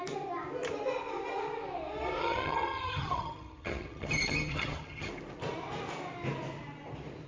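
People talking, children's voices among them, with one loud thump and a short high-pitched sound about four and a half seconds in.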